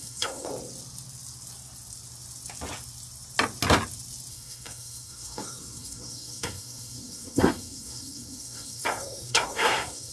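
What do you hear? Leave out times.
Butter-and-brown-sugar sauce with sliced bananas, and French toast, sizzling steadily on a Blackstone flat-top griddle. A metal spatula now and then clacks and scrapes against the griddle steel as the toast is lifted off.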